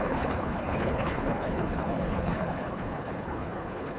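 City tram rolling past close by, a steady rumble of its running gear that swells about a second in and then eases as it goes by.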